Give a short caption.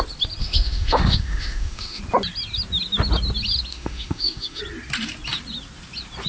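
A hen clucking while her chicks peep almost nonstop in quick, high chirps. Scattered sharp taps come through as well, and they are the loudest sounds.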